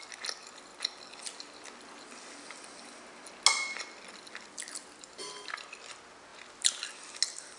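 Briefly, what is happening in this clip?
Metal spoon clinking and scraping against a ceramic bowl while scooping lasagna.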